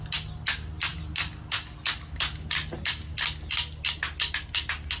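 Split-stick clapper rattles being shaken, a quick run of sharp wooden clacks at about three to four a second.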